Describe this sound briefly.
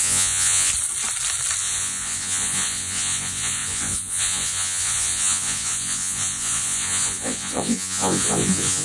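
Chopped red onions sizzling in a hot skillet.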